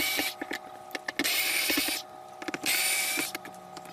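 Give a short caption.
Cordless power driver backing screws out of a plastic base in about six short runs, each with a whine that rises in pitch. Small clicks and rattles of screws and bit fall between the runs.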